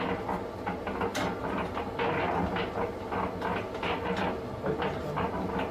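800 W Procraft electric concrete mixer running, the drum's ring gear and pinion clattering over a steady motor hum, with one sharp knock about a second in.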